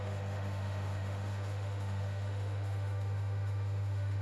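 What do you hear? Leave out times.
Crawler bulldozer's diesel engine running steadily under throttle while it works.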